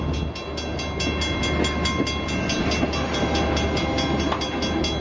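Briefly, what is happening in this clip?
Freight train locomotive air horn sounding in blasts.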